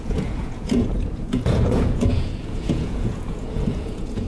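Spatula stirring shredded chicken and grated cheddar in a stainless steel Instant Pot inner pot: faint scraping with a handful of light knocks against the pot, the loudest about two seconds in.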